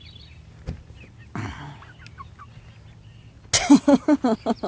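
Young barred hens clucking: near the end a sudden quick run of clucks, about six a second, after soft high peeps and a small click earlier.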